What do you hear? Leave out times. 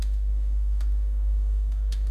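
Computer keyboard being typed on: a dozen or so irregular keystroke clicks as a command is entered, over a steady low electrical hum.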